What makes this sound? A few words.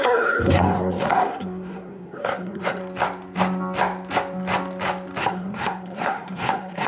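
knife chopping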